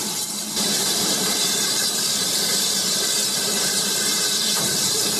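BR Standard 9F steam locomotive letting off steam: a loud, steady hiss that starts abruptly about a second in.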